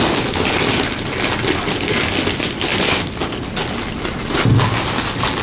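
Clear plastic accessory bags crinkling and rustling as they are handled, with two soft knocks later on.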